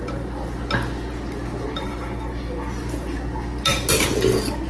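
Ceramic soup spoons and dishes clinking at a meal table. A small clink comes about a second in, and a sharp, loud clatter near the end is followed by a brief jumble of clinks, all over a steady low hum.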